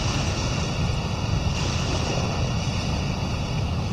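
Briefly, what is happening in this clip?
Floodwater rushing through the wide-open spillway of the Jim Woodruff Dam and churning the river below: a loud, steady, deep rushing noise.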